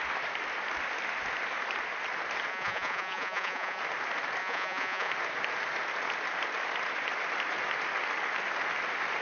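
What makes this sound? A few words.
crowd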